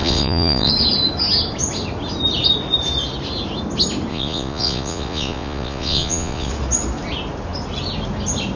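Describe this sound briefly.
Small songbirds chirping and singing: many short, high notes and brief twittering phrases on and off throughout, over a faint low background rumble.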